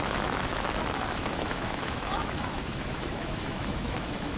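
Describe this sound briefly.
Heavy rain falling steadily on wet stone paving and roofs, an even hiss with many scattered drops ticking close by. The sound shifts abruptly a few times.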